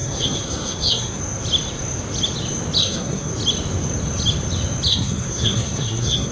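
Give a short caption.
Steady high-pitched insect drone.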